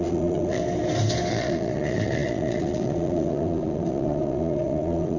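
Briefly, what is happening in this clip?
Cat 311 excavator running a hydraulic flail mower head, heard from inside the cab: a steady machine drone and hum that holds level.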